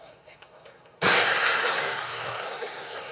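Kobalt sliding miter saw's motor switched on with a sudden loud start about a second in, then winding down, its whine falling slowly in pitch and fading.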